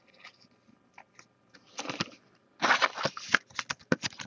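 Crinkly rustling and quick crackling clicks of a plastic card sleeve and top loader as a trading card is slid into them. A brief rustle comes about two seconds in, and the dense crackling starts just before three seconds in.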